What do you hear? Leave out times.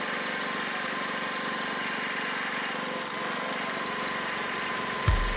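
Small gas engine of a hydraulic log splitter running steadily at idle.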